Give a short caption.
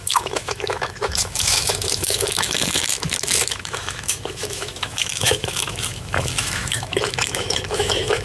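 Close-miked eating sounds: steady wet chewing and mouth smacking of fufu with ogbono and ewedu soup, a continuous run of small sticky clicks.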